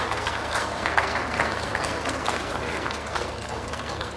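Audience applauding: many overlapping hand claps, thinning out and dying away near the end.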